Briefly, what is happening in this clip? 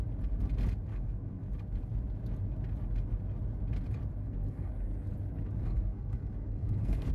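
Steady low engine and road rumble heard inside a moving car's cabin, with a few brief clicks and rattles now and then.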